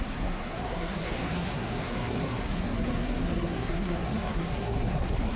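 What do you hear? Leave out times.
Steady hum and rumble inside an electric commuter train carriage.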